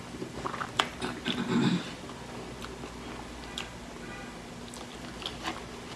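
A person quietly chewing a mouthful of burger with grilled onion, heard close up as soft wet mouth clicks and smacks. The loudest part is a short smack about one and a half seconds in, and after it there are only a few faint clicks.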